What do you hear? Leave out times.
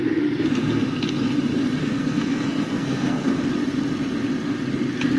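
A steady low rumble with oil sizzling around French fries in a deep pot, and a couple of light metal clinks as a wire strainer stirs them.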